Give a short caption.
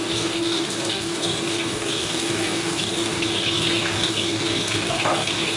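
Hot oil sizzling steadily in a wok as fried eggplant pieces are lifted out with a ladle, over a steady low hum.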